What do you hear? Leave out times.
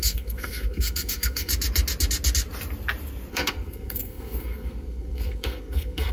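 Felt-tip highlighter rubbing on paper in quick back-and-forth strokes.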